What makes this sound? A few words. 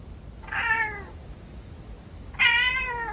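cat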